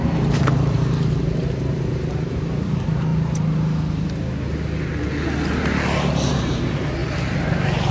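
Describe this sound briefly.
A steady low engine-like hum.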